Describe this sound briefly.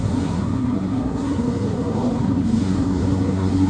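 A narrowboat's engine running steadily while the boat moves along the canal.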